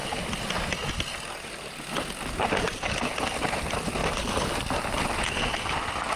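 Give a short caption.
Canyon Neuron full-suspension mountain bike rolling down a rocky, gravelly singletrack: a continuous tyre rumble over stones, with frequent short clatters and rattles of the bike as it hits bumps.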